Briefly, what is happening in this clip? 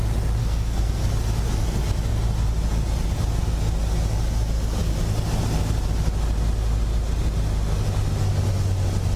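Single piston engine and propeller of a 1960s four-seat light airplane droning loudly, heard from inside the cabin through final approach and the landing roll.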